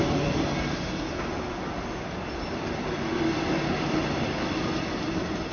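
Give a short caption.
DB Class 146 electric locomotive and double-deck regional coaches rolling slowly past along the platform.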